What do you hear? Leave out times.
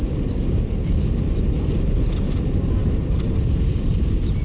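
Wind rushing over the microphone of a bicycle-mounted camera while riding, a steady low rumble, with faint short high sounds scattered through it.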